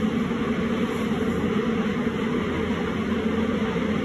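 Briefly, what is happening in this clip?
A New York City 7 train subway car running at speed, heard from inside the car: a steady rumble of wheels on rail with a constant rushing hiss.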